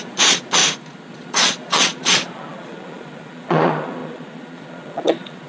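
Compressed-air blow gun firing about eight short blasts, five in quick succession and then three more, blowing metal chips off a milling machine vise. About three and a half seconds in comes a single loud knock, the loudest sound here.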